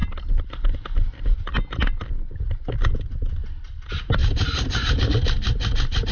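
Airsoft electric rifle (AEG) firing. Scattered sharp cracks come in the first few seconds, then about four seconds in a rapid full-auto string of evenly spaced shots starts.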